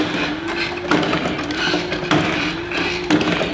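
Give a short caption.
Jointed dancing figure moving on its wires.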